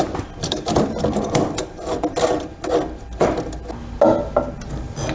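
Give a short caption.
Irregular clinks, knocks and rattles of a kitchen faucet and its braided stainless supply hoses handled against a stainless-steel sink as they are fed through its mounting hole.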